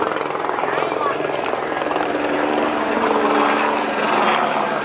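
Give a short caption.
People talking in the background over a steady low motor drone.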